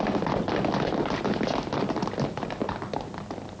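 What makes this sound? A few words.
footsteps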